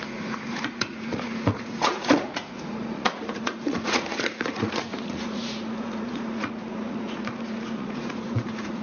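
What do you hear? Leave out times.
Plastic freezer bags and containers of frozen food rustling, crinkling and clicking as they are handled and lifted in a freezer drawer.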